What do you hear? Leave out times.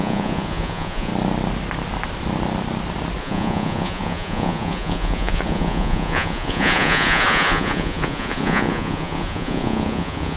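Domestic cats purring steadily with a low rhythmic pulse while a ginger kitten nurses on its mother.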